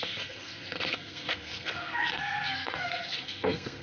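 A rooster crows in the background, starting about two seconds in and lasting about a second, amid clicks and knocks from a plastic shampoo bottle being handled. The loudest is a sharp knock near the end.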